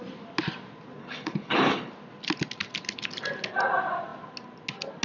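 Typing on a computer keyboard: a quick run of keystrokes about halfway through, with single key clicks scattered before and after. A short breathy rush of noise comes about one and a half seconds in.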